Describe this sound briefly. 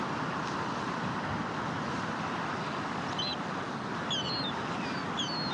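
Steady wash of waves and wind along a lakeshore.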